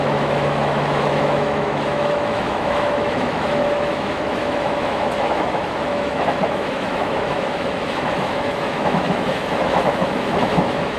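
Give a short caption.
Cabin sound of a JR East 701 series electric train running, its GTO-thyristor VVVF inverter and traction motors giving steady humming tones over wheel and rail noise.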